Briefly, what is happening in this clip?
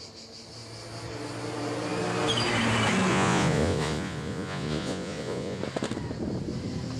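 Ford Fiesta Rally4 rally car with its 1.0-litre three-cylinder turbo engine at full throttle.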